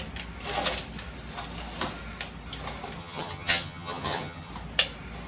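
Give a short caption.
Pink paddle wig brush drawn through a ponytail.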